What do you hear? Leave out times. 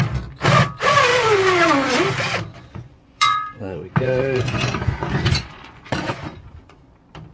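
Cordless drill/driver backing screws out of a PC's sheet-steel drive cage, its motor running in several short spells.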